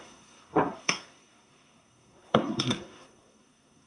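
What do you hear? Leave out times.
Food preparation on a cutting board: a table knife scooping and scraping cream cheese onto crusty toasted baguette slices and knocking against the plastic tub, and bread slices set down on the wooden board. These come as scattered scrapes and light knocks.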